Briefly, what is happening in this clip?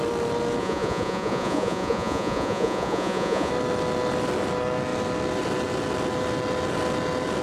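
Inline-four engine of a 2014 Kawasaki ZX-6R with an M4 Street Slayer carbon fiber exhaust, running flat out in fifth gear at high speed, with wind rush.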